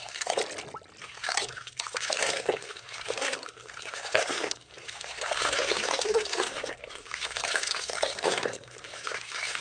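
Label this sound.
water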